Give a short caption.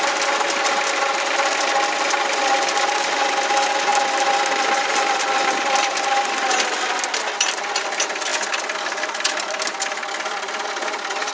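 Old farm tractor's engine running steadily while driving, heard from inside the cab.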